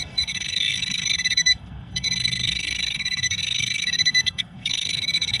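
Handheld metal-detecting pinpointer alarming with a high, fast-pulsing buzz as its probe is held over metal in the dug hole, the target here being a small stretched-out paper clip. The buzz stops and restarts a few times.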